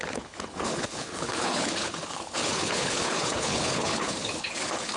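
Hardwood lump charcoal poured from a paper bag onto the fire-brick floor of a grill's firebox: big chunks clattering and knocking down against brick and each other, with the paper bag rustling.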